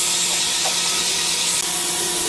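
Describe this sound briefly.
Hand-held power tool running on a solid-wood slab with a steady high whine.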